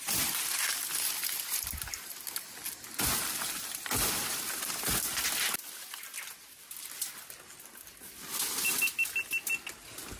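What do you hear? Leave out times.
Footsteps pushing through dense dry brush.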